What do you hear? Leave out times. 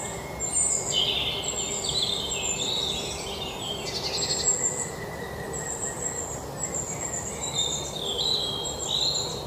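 Birds chirping and calling, many short high chirps throughout, over a low steady hum.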